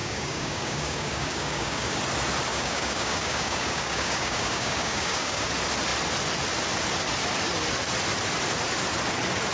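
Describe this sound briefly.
Mountain stream rushing over a small rocky waterfall.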